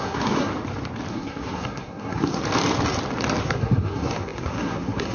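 Dry dog food rattling out of a plastic bag onto a concrete floor, with the bag rustling as it is tipped.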